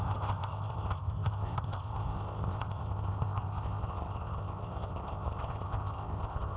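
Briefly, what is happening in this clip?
Farmall H tractor's four-cylinder gasoline engine running steadily while the tractor is driven, heard close to its upright exhaust stack. The engine is running on its freshly reinstalled carburetor.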